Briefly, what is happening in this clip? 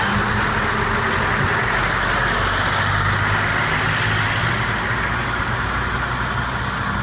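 Heavy lorry diesel engines running steadily as articulated lorries move past at low speed, over constant traffic noise.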